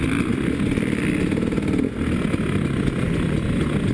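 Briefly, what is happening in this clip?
2011 KTM 300 EXC two-stroke single-cylinder engine being ridden hard on a dirt track, its revs rising and falling again and again with throttle and gear changes.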